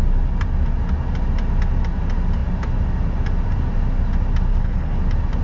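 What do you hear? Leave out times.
Tatra Phoenix tipper truck's diesel engine and road rumble heard steadily from inside the cab.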